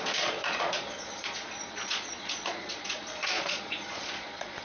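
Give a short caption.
African grey parrot bathing in a small plastic water dish.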